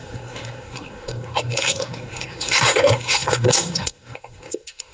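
Duct tape being pulled off the roll and torn off by hand: two short rasping spells, the second longer, with sharp crackles.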